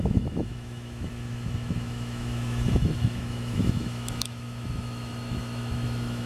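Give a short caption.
A 1996 American Standard heat pump's compressor running with a steady low hum during a defrost cycle, the outdoor fan stopped.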